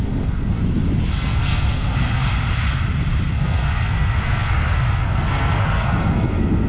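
Jet engine noise from an Airbus A320neo with CFM LEAP-1A engines on the runway after touchdown, swelling about a second in and holding steady over a low rumble.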